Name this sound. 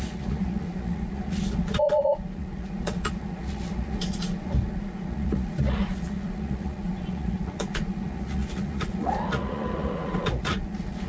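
car horn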